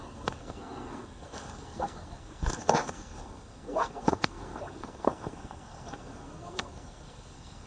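Handling noises close to the microphone while a hook is baited: scattered small clicks and rustles, loudest in two short clusters about three and four seconds in, over a faint outdoor background.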